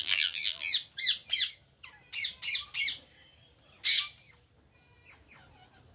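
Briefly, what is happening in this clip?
Indian ringneck parakeets (rose-ringed parakeets) giving harsh, high squawks in fast runs of repeated calls, broken by short pauses.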